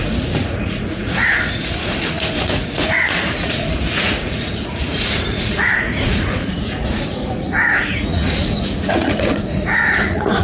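A crow cawing, single short caws repeated about every two seconds, about five in all. Light rustles and crackles of a potted plant and its coir support stick being handled are heard under the caws.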